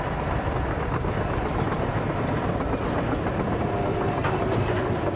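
Caterpillar 973C track loader running nearby: a steady diesel rumble with the clatter of its steel tracks.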